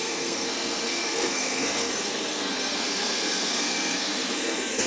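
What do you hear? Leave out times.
Roborock S6 MaxV robot vacuum running steadily, its suction motor and brushes working across a rug scattered with dry cat food kibble.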